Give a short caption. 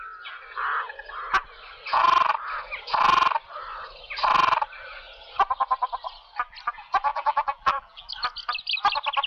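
Ruddy shelducks calling, the recorded call used to lure them for hunting.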